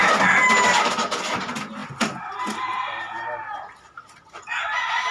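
A rooster crowing: a long held call at the start and another near the end, with a single sharp knock in between.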